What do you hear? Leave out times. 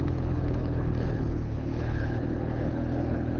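ATV engine running steadily under way.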